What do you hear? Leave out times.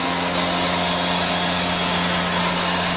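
A Milltronics BR60IL CNC mill's 3-inch six-insert face mill cutting cast iron, with the spindle at about 880 rpm. Each cutting stretch is a steady hum of several tones.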